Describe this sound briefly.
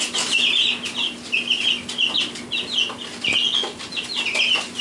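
A brood of three-week-old chicks cheeping all the time, many short high peeps overlapping one another. Among them are frequent short scratchy rustles of the wood-shavings bedding as the chicks dig and kick through it.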